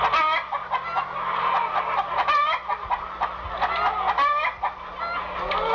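A chorus of farmyard fowl, many birds clucking and calling over one another, the calls rising and falling in pitch.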